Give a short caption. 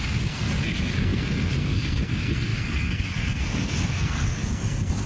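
ATR 42 turboprop airliner's engines and propellers running as it moves along the runway.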